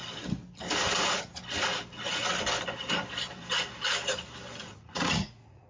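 An insulated yellow hot wire being pulled out through the conduit from an outlet box, its insulation rasping and rubbing along the conduit in a series of uneven pulls, with a louder scrape about five seconds in.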